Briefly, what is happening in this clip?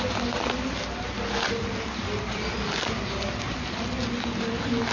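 Knife slitting and pulling apart the packing tape and plastic wrap of a parcel.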